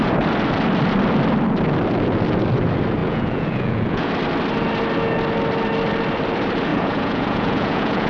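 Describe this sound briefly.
Piston fighter plane's engine running steadily at high power, as laid onto an old 1940s film soundtrack. The sound changes abruptly a few times where the film is cut.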